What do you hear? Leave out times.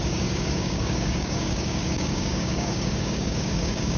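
Bus diesel engine running steadily while the bus is under way, heard from inside the driver's cabin with constant road and cabin noise.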